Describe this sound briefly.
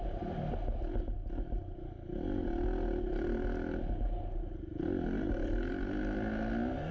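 Kawasaki KX450F's single-cylinder four-stroke engine under hard throttle on a motocross track, its pitch repeatedly climbing as it revs out and falling back between gears and corners.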